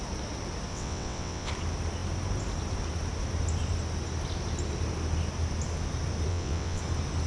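Steady high insect chorus in pond-side vegetation, with faint high ticks about once a second. A low rumble sits underneath, and a single click comes about one and a half seconds in.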